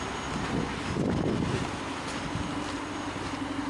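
Audi A1 1.4 TFSI idling quietly with a low, steady hum, and a short louder noise about a second in.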